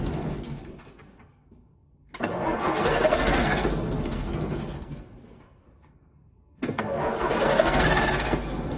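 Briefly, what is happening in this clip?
Cold start of a 1965 Scania-Vabis L56 truck's diesel engine, heard at the exhaust. Three short starting attempts rise in pitch and die away.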